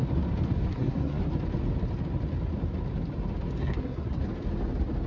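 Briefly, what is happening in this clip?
Automatic car wash heard from inside the car: a steady, loud rumble of water and machinery against the body.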